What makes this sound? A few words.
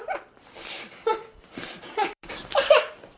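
laughter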